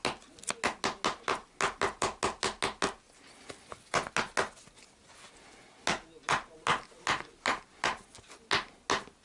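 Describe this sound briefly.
Small hammer tapping along the fold of a piece of leather, pressing the seam flat.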